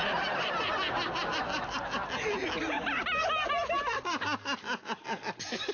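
Water splashing as it sprays out of a rigged snack can, then snickering laughter in rapid, evenly pulsed bursts that thin out near the end.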